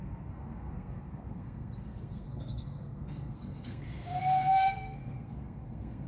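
Miniature 10¼-inch gauge steam locomotive whistle giving one short, hissy blast about four seconds in, lasting about a second, over a steady low background rumble.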